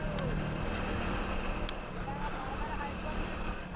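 Steady rumble of a road vehicle on the move, with a low steady hum under a noisy haze and two sharp clicks, the first about half a second in and the second near the middle. Faint voices in the background.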